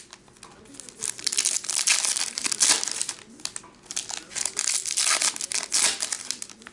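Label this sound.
foil wrapper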